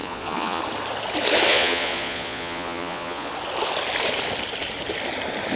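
Small waves washing onto a shingle beach: a faint hiss that swells twice, about one and a half seconds in and again about four seconds in.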